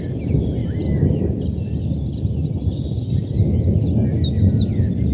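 Birds chirping in many short calls, some sweeping quickly down in pitch, over a low, uneven rumbling noise.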